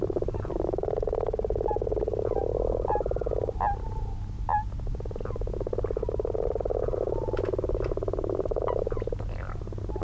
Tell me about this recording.
common frogs and common toads in a garden pond ... xlr sass on tripod to zoom h5 ... bird call ... distant tawny owl 01:17:00 plus ... unattended time edited extended recording ...